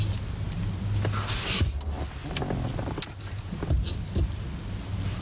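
Small metal clicks and clinks of bolts and hub parts being handled while a steering wheel is fitted onto an aftermarket hub. There are a few sharper knocks, the loudest about one and a half seconds in, over a low steady hum.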